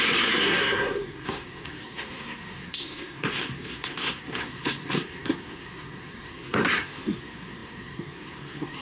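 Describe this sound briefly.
NutriBullet blender blending sprouted grain and water into a thick dough.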